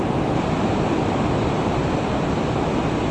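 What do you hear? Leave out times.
Steady rushing wind noise on the camera microphone of a motorcycle travelling at about 40 to 50 mph, with a faint engine hum and tyre noise underneath.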